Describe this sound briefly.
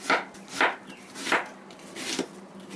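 Chef's knife chopping an onion on a wooden cutting board: a run of about ten quick chops.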